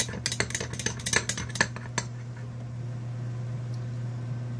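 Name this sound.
spoon stirring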